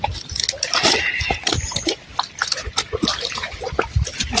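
Freshly caught fish flopping on stone and being handled by hand: a run of irregular wet slaps and taps.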